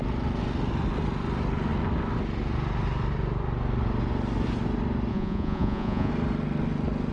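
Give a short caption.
Small gas engine of a paddle mortar mixer running steadily at a constant speed, with a few short knocks and scrapes mixed in as it is loaded for a batch of mortar.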